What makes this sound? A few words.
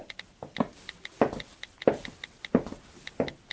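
footsteps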